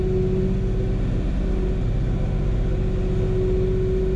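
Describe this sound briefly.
Tractor engine running steadily, heard from inside the closed cab.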